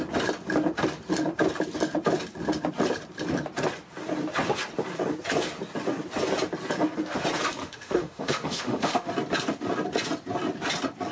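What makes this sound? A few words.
hand plane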